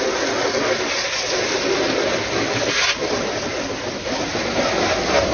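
Garden hose spray nozzle jetting water against a gel-coated boat hull, a steady hiss of spray and splashing as the hull cleaner is rinsed off.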